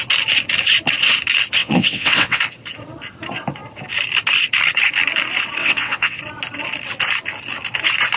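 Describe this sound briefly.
Scissors cutting through pattern paper in several long spells of cutting separated by short pauses, with a steady high-pitched edge to the sound.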